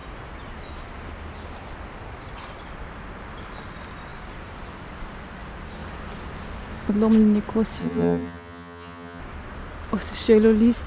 small island, river Drava, Melje - river flow, steps, words